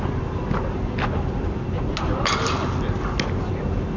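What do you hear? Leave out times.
Indoor softball dome ambience: a steady low rumble with a few short, sharp knocks and clicks.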